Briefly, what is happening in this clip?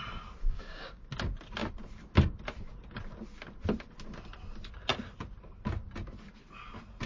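Irregular knocks, bumps and scrapes of a plastic portable fridge being shoved and wiggled into a tight-fitting wooden cabinet opening.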